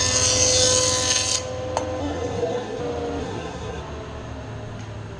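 Jointer planing the edge of a board straight and square: the high hiss of the cutterhead taking the cut over the machine's steady whine, stopping about one and a half seconds in. A sharp knock follows, then the whine slowly fades and falls in pitch as the cutterhead spins down.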